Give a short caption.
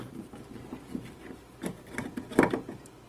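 Screwdriver working screws loose inside a metal guitar-pedal enclosure: irregular small clicks, clinks and scrapes of metal on metal as the control board is taken out.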